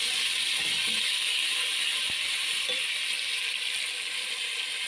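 Onions and tomatoes frying in hot oil in a pot, a steady sizzle, with a couple of light knocks about two and three seconds in.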